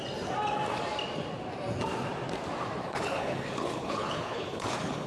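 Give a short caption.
Pickleball rally: paddles striking a hollow plastic pickleball in a string of sharp pops at irregular intervals, echoing in a large indoor hall.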